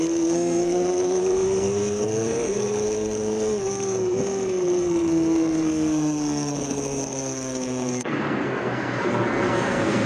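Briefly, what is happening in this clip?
Endurance-racing motorcycle engines at high revs, the pitch climbing and falling as the bikes accelerate and shift.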